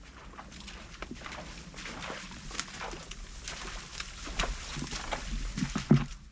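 Footsteps and bodies pushing through thick brush, with leaves rustling and twigs cracking, and a louder thump about six seconds in.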